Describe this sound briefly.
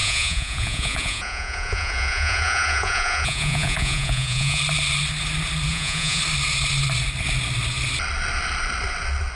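Wind rushing over the microphone while snowboards slide and scrape over packed snow, with occasional short knocks from bumps in the run.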